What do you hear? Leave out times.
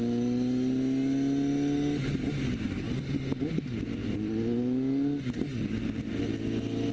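Suzuki GSX650F's inline-four engine pulling under acceleration.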